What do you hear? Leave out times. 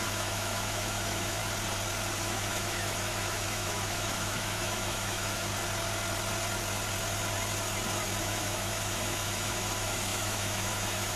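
Wood lathe's electric motor running at a steady speed, a constant hum with the spindle turning.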